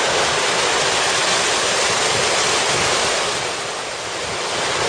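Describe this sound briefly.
Sea surf washing over a rocky shore.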